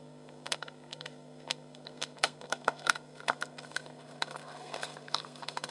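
Irregular small plastic clicks and taps as a Nokia 9110 Communicator's battery and back cover are snapped into place and its keypad buttons are pressed.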